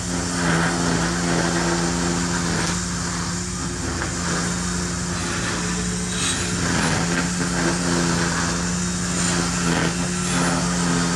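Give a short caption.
Ryobi 40V battery string trimmer running with a steady hum while cutting tall centipede grass, its pitch dipping briefly a couple of times as the line bogs in the thick growth, with scattered ticks of grass and debris hitting the line.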